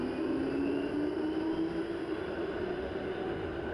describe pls
Sound effects > Vehicles
Tram00045349TramDeparting
Tram departing from a nearby stop. Recorded during the winter in an urban environment. Recorded at Tampere, Hervanta. The recording was done using the Rode VideoMic.